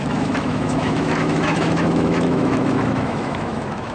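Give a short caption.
Road train with several trailers rolling past and pulling away: a droning hum with knocking and clattering from the trailers.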